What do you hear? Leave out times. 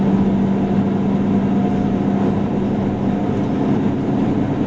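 Steady engine and road drone of a vehicle driving, heard from inside the cab, with a low hum held throughout.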